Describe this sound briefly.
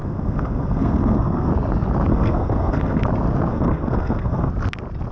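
Heavy wind buffeting on the microphone of a deck-mounted action camera on a Nacra F16 catamaran sailing fast, with water rushing past the hull. Several short splashes of spray hit through it.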